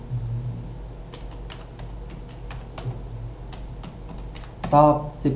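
Keyboard keys clicking in a quick run of about ten presses over roughly two seconds, keying in a calculation.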